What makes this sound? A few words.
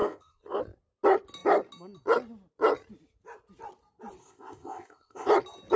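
dog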